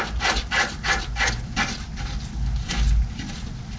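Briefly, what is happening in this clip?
Rubber dust boot being worked by gloved hands onto a tie-rod end ball joint.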